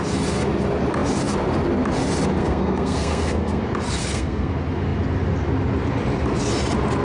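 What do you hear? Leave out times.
Scissor blades scraping against oiled 1000-grit sandpaper in repeated strokes, a gritty 'srek-srek' sound: a dull pair of scissors being sharpened.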